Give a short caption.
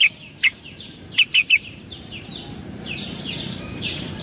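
Sooty-headed bulbul calling: short, sharp chirps given in quick clusters of several notes, again and again, over a faint low background hum.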